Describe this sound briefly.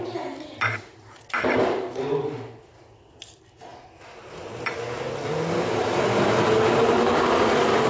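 A few sharp metallic snips of small scissors.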